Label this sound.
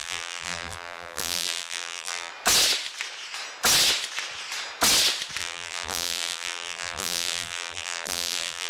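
rifle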